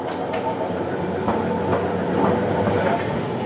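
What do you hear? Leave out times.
Vintage double-deck electric trams running on street track, their wheels clicking over rail joints with a steady rumble.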